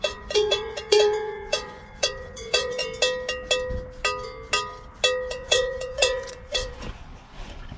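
Cowbells on grazing Brown Swiss cattle clanging irregularly, about two strikes a second, with at least two bells of different pitch ringing, stopping about seven seconds in.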